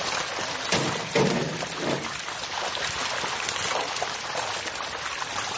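A crowded mass of golden catfish thrashing and splashing in shallow water: steady churning water noise with many small wet slaps throughout.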